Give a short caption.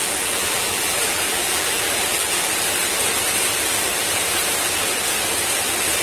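Heavy rain falling steadily on wet paving and leaves, an even, unbroken hiss of drops.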